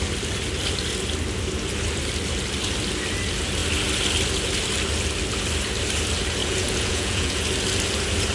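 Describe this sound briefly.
Steady low rumble of a Sea Ray Sundancer's Mercruiser 7.4 L inboard running at slow cruising speed, with water washing along the hull.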